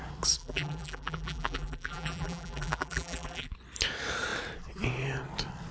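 Close-miked ASMR mouth sounds: wet lip smacks, kisses and clicks made with the lips against a foam microphone cover, mixed with breathy inaudible whispering. A longer breath comes about three and a half seconds in.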